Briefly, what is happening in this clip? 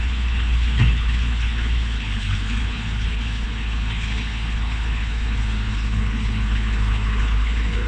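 JS50 skid steer loader's engine running steadily with a loud low drone as the machine works and drives.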